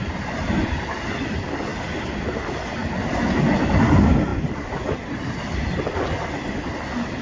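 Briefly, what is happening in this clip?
Freight train of bogie hopper wagons passing through at speed.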